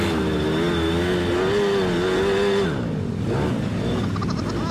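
ATV engine running under throttle with its pitch wavering slightly, then easing off about two and a half seconds in into a lower, rougher running.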